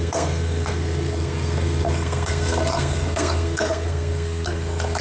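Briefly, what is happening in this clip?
Metal spatula scraping and stirring onion-garlic paste as it fries in an aluminium kadhai, the paste being cooked until it changes colour.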